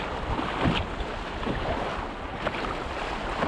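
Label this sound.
canoe paddle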